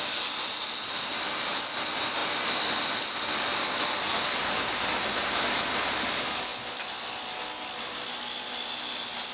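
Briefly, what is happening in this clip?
1998 Intorex RM-115 automatic copy lathe cutting wooden turnings: a loud, continuous whir and hiss of the cutters on the spinning wood.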